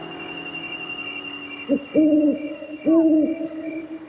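An owl hooting: a short hoot and a longer one about two seconds in, then another hoot a second later. Behind it runs a steady high chirring with a faint regular pulse.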